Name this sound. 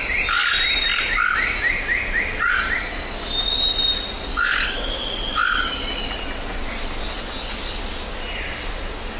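animal calls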